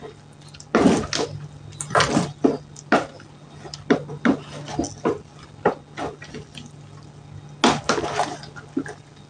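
A spatula stirring thick leafy meat soup in a large aluminium pot: faint, irregular wet squelches and scrapes, with sharper knocks against the pot about one and a half seconds in and again about seven and a half seconds in.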